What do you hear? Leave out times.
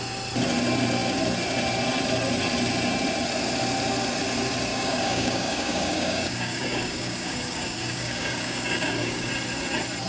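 Benchtop bandsaw running, its blade cutting through a pale wooden board along a curved outline.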